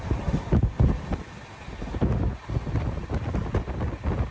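Wind buffeting the microphone in irregular gusts over the steady rumble of a moving train.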